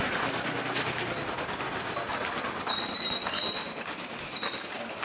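Night insects chirring: a steady, high, fast-pulsing trill, with a few short chirps about halfway through.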